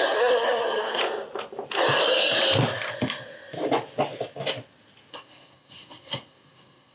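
Steam iron pressing a folded-up knit hem on an ironing board: a steady hiss for a couple of seconds, then a shorter loud hiss about two seconds in. After that come a few light knocks and fabric rustles as the iron is stood up and the fold is smoothed by hand.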